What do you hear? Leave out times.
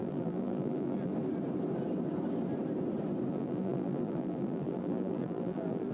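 Steady cabin noise of a Boeing 737-300 in flight, its CFM56-3 jet engines and the rushing airflow heard from a window seat as a loud, even low rumble.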